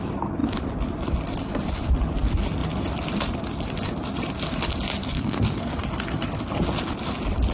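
Thin plastic wrapper crinkling as it is picked at and peeled off a piece of Indian sweet by hand: a dense run of small crackles.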